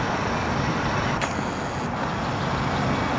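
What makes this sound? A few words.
duckling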